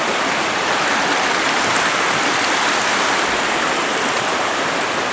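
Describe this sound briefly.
Steady rushing of flowing water.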